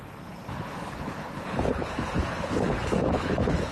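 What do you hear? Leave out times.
Steady low hum of distant road traffic.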